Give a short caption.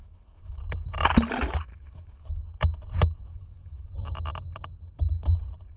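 Windsurfing heard from an action camera on the rig: wind rumbling on the microphone, with bursts of rushing, splashing water against the board and frequent short knocks and scrapes from the rig.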